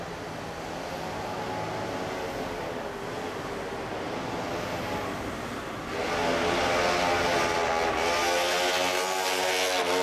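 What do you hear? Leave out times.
1970 Kawasaki 650-W1SA's parallel-twin engine running, with its pitch rising and falling repeatedly as it is revved.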